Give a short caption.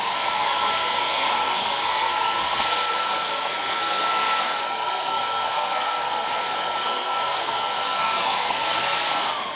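Handheld hair dryer switched on.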